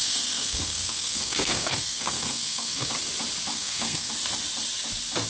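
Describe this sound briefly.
Raw ribeye steaks hitting a hot grill grate and sizzling.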